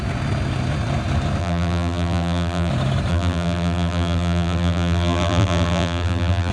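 Bass boat's outboard motor idling with a steady low hum as the boat is driven slowly onto its trailer.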